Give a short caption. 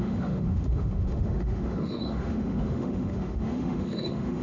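Towboat's engine running steadily at low speed under way, a continuous low hum.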